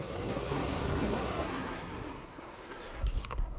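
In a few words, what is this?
sea waves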